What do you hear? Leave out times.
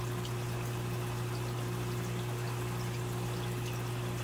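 Aquarium filter running: water trickling and splashing steadily over a low, constant hum from the filter motor.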